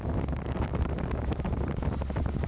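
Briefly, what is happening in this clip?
Air from an electric fan blowing straight onto the microphone: a loud, buffeting wind rush, heaviest in the low rumble and full of small gusts.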